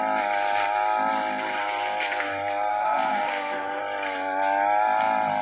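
Stihl backpack brush cutter engine running at high revs while cutting ferns and grass. Its pitch sags slightly and recovers as the blade takes load.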